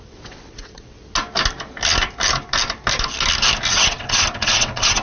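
Socket ratchet wrench clicking in quick repeated strokes, about three a second, as it drives a bolt into the spider arm of a Samsung washer drum. The clicking starts about a second in.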